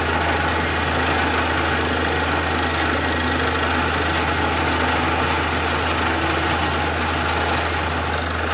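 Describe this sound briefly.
Truck-mounted borewell drilling rig running steadily under load while drilling: engine and compressor drone with hammering from the drill. Water and slurry are splashing out of the bore around the casing.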